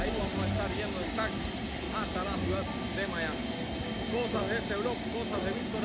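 Business jet's rear-mounted turbofan engines running steadily nearby with a constant whine, under a man's voice.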